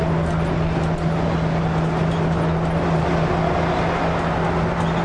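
Inside a 1982 GM New Look 'Fishbowl' transit bus cruising at highway speed: its Detroit Diesel 6V71 two-stroke engine drones steadily under road and wind noise, with a strong constant hum.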